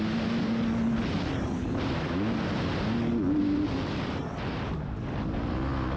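Motocross bike engine under hard throttle on a dirt track, heard from the rider's helmet, with wind rushing over the microphone. The engine note holds, drops when the throttle closes a few times, and climbs again near the end.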